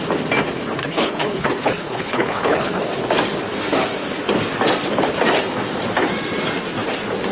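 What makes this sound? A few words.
steam train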